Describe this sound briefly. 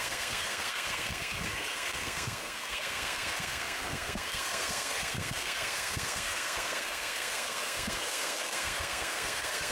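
Wind buffeting the camcorder microphone in irregular low thumps, over a steady rushing hiss of wind and distant surf.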